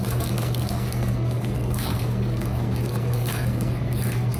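A steady low hum with faint scattered crunches and rustles of a wafer being chewed and a snack wrapper being handled.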